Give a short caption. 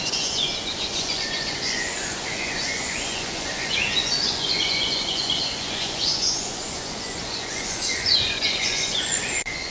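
Songbirds chirping and trilling over a steady outdoor background hiss.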